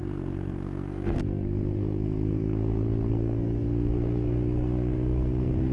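Yamaha Scorpio's single-cylinder four-stroke engine running through a short aftermarket Creampie silencer as the bike is ridden along. The exhaust note dips briefly twice in the first second and a half, then holds steady and climbs slowly.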